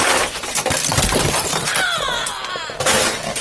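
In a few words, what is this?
icicles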